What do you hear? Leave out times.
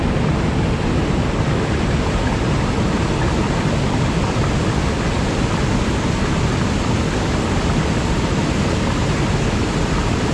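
Small waterfall cascading over rocks into a pool, a steady rush of water.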